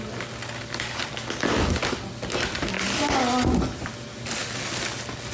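Plastic wrapping and air-cushion packaging crinkling as a wrapped item is handled, with a loud knock a little under one and a half seconds in.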